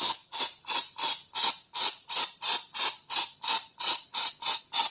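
Brush scrubbing dirt and mouse-nest debris out of a washing machine's plastic housing, in quick even strokes about three a second that stop shortly before the end.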